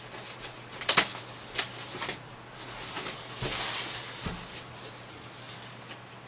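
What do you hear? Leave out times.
Packaging being handled while a boxed speaker is unwrapped: tape picked and peeled off its protective wrap, with crinkling and rustling and scattered sharp clicks and crackles.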